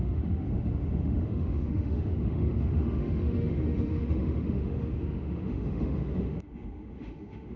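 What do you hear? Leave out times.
Trains running through a railway station.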